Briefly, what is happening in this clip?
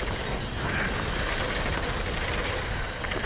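Mountain bike descending a dirt trail.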